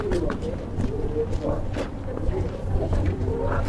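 A pigeon cooing, with scattered footsteps on stone paving.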